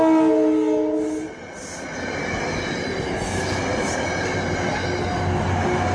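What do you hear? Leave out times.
A railroad crossing bell rings steadily as a push-pull commuter train approaches.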